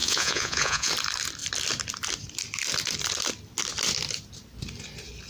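Foil trading-card pack wrapper being torn open and crinkled by hand, a dense crackling rustle that thins out about three and a half seconds in.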